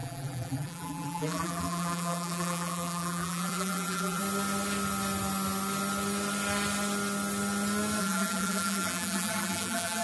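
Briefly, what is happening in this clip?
Small brushless electric motor of an RC model airplane running with no propeller fitted, a steady whine with many overtones.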